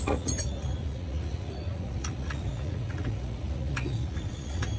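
Scattered light clicks and clinks of metal tools and engine parts being handled during an auto rickshaw engine strip-down, over a steady low rumble.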